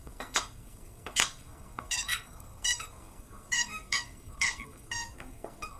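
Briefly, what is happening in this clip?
Squeaker in a stuffingless plush dog toy squeaking over and over in quick, irregular runs as a Jack Russell terrier chews and shakes it.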